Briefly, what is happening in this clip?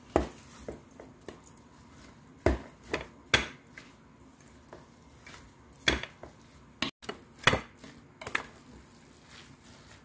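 Wooden spoon knocking and scraping against a stainless steel mixing bowl while rice and toppings are stirred together for bibimbap. The knocks and clinks come at irregular moments.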